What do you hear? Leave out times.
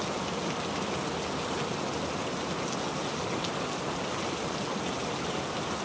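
Steady rain falling on dense tropical foliage: an even hiss with scattered drop ticks on the leaves.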